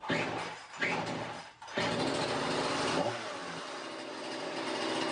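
Husqvarna 235 chainsaw's small two-stroke engine being pull-started: two short bursts of firing about a second apart, then it catches about one and a half seconds in and runs fast. About a second later it settles to a lower, steady running speed.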